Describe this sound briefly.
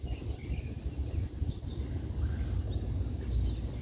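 Outdoor ambience: a steady low rumble with scattered short, high bird chirps throughout.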